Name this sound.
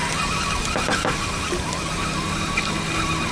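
fishing reel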